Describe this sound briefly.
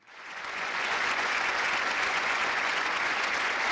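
Audience applauding.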